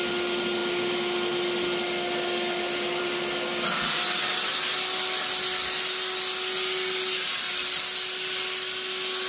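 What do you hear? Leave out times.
Dry steam cleaner jetting steam onto a mattress: a steady loud hiss over the constant hum of the machine.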